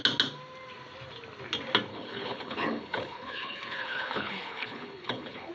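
A spatula knocking and scraping against a cooking pot as chicken in thick masala is stirred, with the sharpest knocks just after the start. Under the knocks run drawn-out, high, wavering voice-like calls.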